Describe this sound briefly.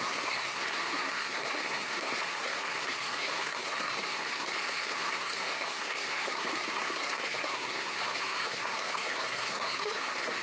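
A small waterfall's water cascading over rock, an even, unbroken rush and splash of water. The sound is mostly light and hissy, with little deep rumble.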